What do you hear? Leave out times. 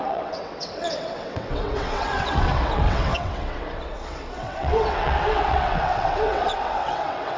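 Basketball game sound on a hardwood court: a ball being dribbled and players' sneakers squeaking, over the steady noise of an arena crowd.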